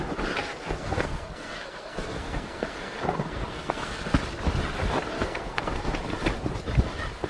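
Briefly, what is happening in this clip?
Mountain bike descending a rough, muddy forest trail.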